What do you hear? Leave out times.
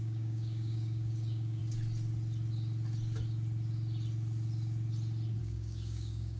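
Camper's electric water pump humming steadily while the kitchen tap runs, with faint splashing of water in the sink.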